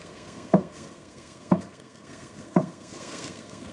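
Plastic wrap being peeled off a raw sausage log resting on a grill grate: low handling rustle, with three short soft sounds about a second apart.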